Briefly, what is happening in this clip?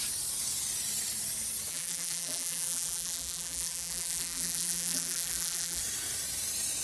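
Aerosol can of Plasti Dip rubber coating spraying in a steady hiss; the can is nearly empty.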